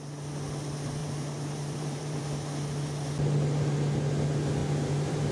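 A motor running steadily: a constant low hum under a rushing noise, stepping up in loudness about three seconds in and cutting off suddenly at the end.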